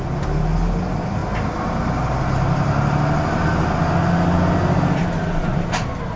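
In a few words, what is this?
bus engine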